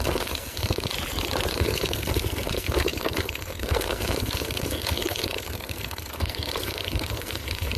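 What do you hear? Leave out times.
A mountain bike being ridden over rough ground: tyres grinding on the trail surface, with many short clicks and rattles from the bike. The noise is dense and uneven.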